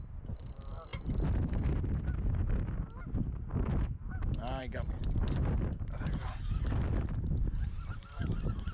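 Geese honking, one call standing out about halfway through, over a steady low rumble.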